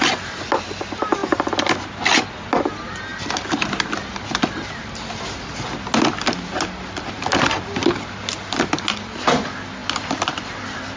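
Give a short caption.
Plastic makeup cases and compacts clicking and knocking as hands pick them up and set them down in a plastic storage box, in irregular taps with a few louder knocks.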